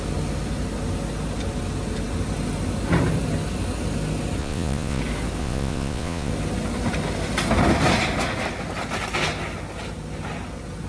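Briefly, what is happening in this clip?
Link-Belt 210X tracked excavator's diesel engine and hydraulics running steadily under load, with scattered sharp cracks and crashes of splintering timber and falling debris as the bucket tears down a wood-frame house.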